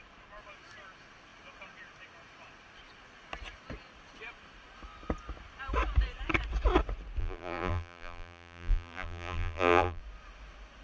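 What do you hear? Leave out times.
Rushing whitewater rapid with distant shouting voices.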